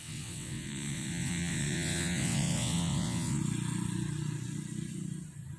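A motor vehicle driving past, growing louder to a peak about two and a half seconds in and then fading away.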